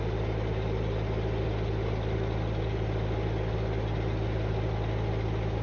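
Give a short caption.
1956 Ferguson TO35 tractor engine idling steadily, run to move the fresh gear oil around the transmission.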